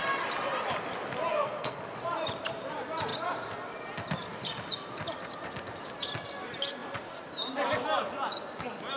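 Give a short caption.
Basketball being dribbled on a hardwood court, a string of short sharp bounces, under steady voices shouting and talking in a large hall.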